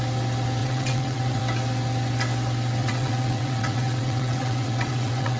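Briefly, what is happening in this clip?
Shrimp sizzling in a hot frying pan, with a few scattered pops and crackles, over a steady low hum from a kitchen appliance.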